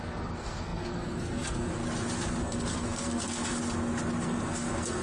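Clear plastic parts bag crinkling in short bursts as it is opened and handled, over a steady machinery hum with a low drone that swells about one and a half seconds in.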